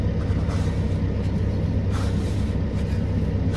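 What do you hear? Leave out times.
Diesel engine of a digging machine running steadily, with a few short knocks and scrapes over it.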